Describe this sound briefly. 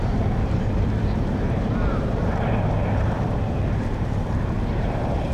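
Steady city background noise with a constant low hum and faint voices of passers-by.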